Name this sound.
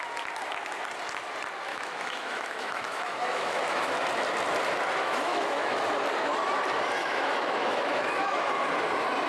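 applause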